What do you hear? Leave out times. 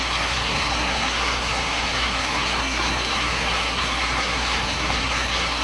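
A large band sawmill running steadily, its motor humming continuously.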